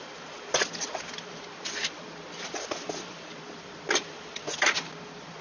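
Paper and craft materials being handled on a tabletop: a few short rustles and scrapes, then two sharp clicks near the end as a plastic glue bottle is taken up.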